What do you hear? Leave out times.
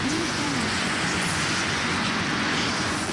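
Steady hiss of rain and wet road traffic on a city street, with a voice faintly audible beneath it.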